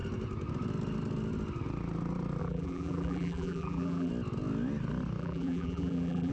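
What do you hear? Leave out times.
Yamaha WR450F dirt bike's single-cylinder four-stroke engine running on a trail ride, its pitch rising and falling again and again as the throttle is opened and shut.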